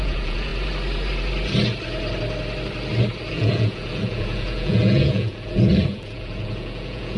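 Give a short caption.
A vehicle engine running, its revs rising briefly again and again over a steady low hum.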